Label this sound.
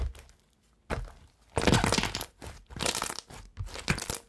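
slime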